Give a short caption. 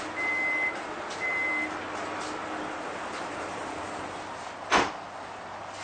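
Suburban electric train's door-closing warning.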